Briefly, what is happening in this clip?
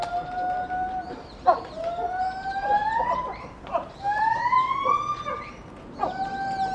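A series of long, pitched wooing calls from an ape.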